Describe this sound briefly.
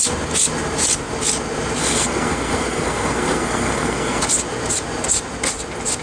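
Pastry brush stroking egg wash onto the tops of baked mooncakes: short, soft brushing strokes in three quick runs, with pauses between them.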